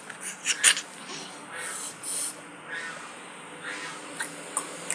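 A metal spoon knocks twice on a hard plastic table top near the start, then short scattered calls sound in the background over a faint steady hum.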